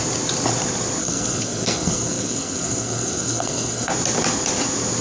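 Cardboard doll box being handled and worked open by hand: scattered light clicks and taps, a quick cluster of them near the end, over a faint steady high-pitched whine.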